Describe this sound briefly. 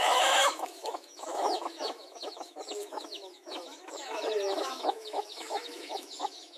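A brood of chicks peeping in fast, overlapping high chirps while a mother hen clucks.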